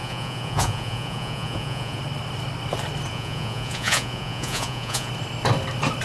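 Induction fan of a waterless outdoor wood furnace running with a steady low hum. Over it come a few sharp metallic clicks and knocks, the loudest about five and a half seconds in, as the firebox door latch is worked and the door is opened.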